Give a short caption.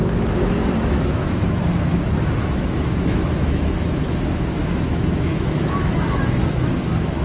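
Road traffic on the street running steadily, with one vehicle passing louder.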